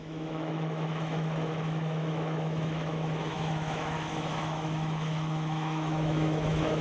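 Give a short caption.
Piasecki X-49A compound helicopter in flight: a steady drone of rotor and engines with a strong steady tone.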